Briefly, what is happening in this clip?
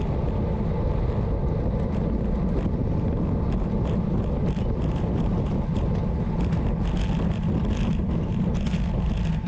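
Wind buffeting the microphone of a bike-mounted camera, with tyre noise from a road bike riding at speed over rough, cracked pavement.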